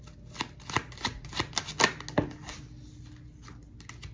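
A deck of tarot cards being shuffled by hand: a quick run of crisp card clicks and slaps in the first half, then a few softer clicks near the end as a card is drawn from the deck.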